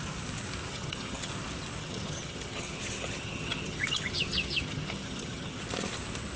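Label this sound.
sizzling fish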